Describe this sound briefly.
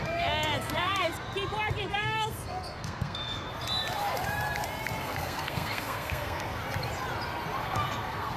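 Volleyball rally.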